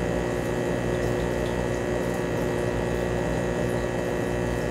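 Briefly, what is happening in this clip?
Aquarium filter running: a steady, fairly quiet hum with water trickling in the tank.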